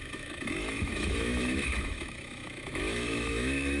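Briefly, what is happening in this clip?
KTM 300 two-stroke dirt bike engine revving up and down over and over as it is ridden along a rough forest trail, with clatter from the bike and a couple of sharp knocks as it hits roots and bumps.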